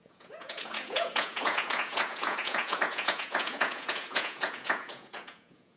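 Audience applauding. The clapping starts about half a second in, holds steady, and dies away near the end.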